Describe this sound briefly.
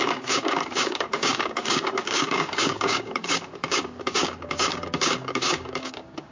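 Shredded potato sizzling as it drops into hot oil in a cast-iron pan, a steady hiss.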